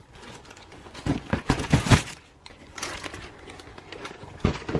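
Plastic wrappers on packaged squishy toys crinkling and cardboard boxes being handled, in a few short spells of rustling and light knocks.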